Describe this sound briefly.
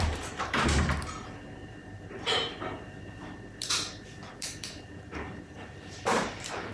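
Cooked crab shell being cracked and pulled apart by hand: scattered sharp snaps and crackles.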